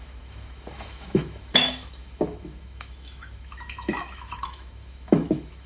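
Glasses and dishware clinking and knocking, five or six separate strikes, a couple ringing briefly.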